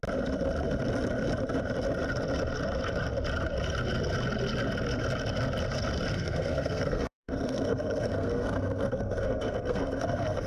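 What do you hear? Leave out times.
Diver-operated hull-cleaning brush machine running underwater, its spinning brushes scrubbing marine growth off a ship's hull: a loud, steady mechanical drone.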